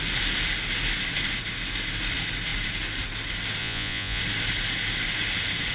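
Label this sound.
motorcycle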